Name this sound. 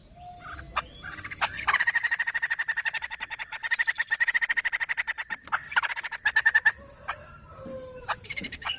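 laughingthrush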